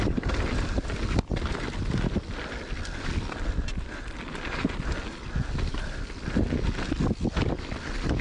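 Mountain bike being ridden over a rocky dirt trail: steady wind buffeting the camera microphone, with the crunch of tyres on gravel and many quick rattles and knocks as the bike goes over rocks.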